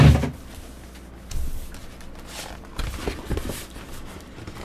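A single thump just after the start, then quiet rustling and sliding as a thick quilted card-stock folder is handled and opened by hand.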